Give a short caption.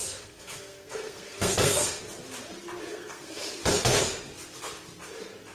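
Strikes landing on a freestanding heavy punching bag.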